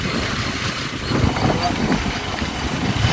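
Engine and road noise from a moving vehicle, heard from its open side window with wind on the microphone; a low engine hum grows louder near the end.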